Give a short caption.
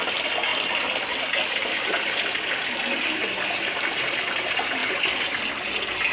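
Water splashing steadily as it pours from a tiered garden fountain of stacked pots into a small pond, with brief bird chirps now and then.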